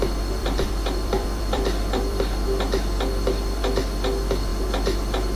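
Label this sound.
clock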